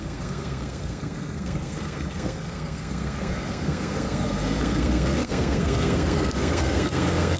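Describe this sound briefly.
Vehicle engine running under load with the body rattling and knocking as it drives over a rough dirt track.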